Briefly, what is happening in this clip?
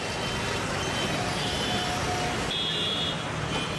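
Heavy, steady city traffic noise from buses, cars and auto-rickshaws, with vehicle horns sounding in short toots several times over it.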